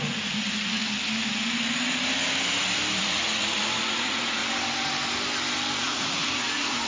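Pulling tractor's engine running hard at high revs under load; its pitch sags a little about half a second in, then climbs back and holds.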